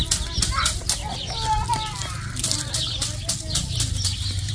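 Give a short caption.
Dry broom-grass stalks rustling and crackling as they are handled and sorted, with a few short bird calls mixed in over a steady low background rumble.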